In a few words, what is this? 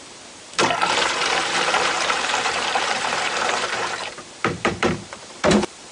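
water pouring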